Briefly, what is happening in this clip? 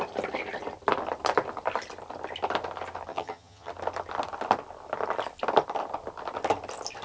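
Small battery-powered robot fish swimming in a plastic tub of water, their little rear propellers churning the water: faint, irregular splashing and bubbling with light ticks.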